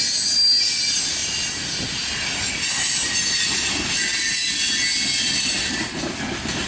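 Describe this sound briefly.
Freight cars' steel wheels squealing high on the rails and clacking over the track as the last cars of a freight train roll past.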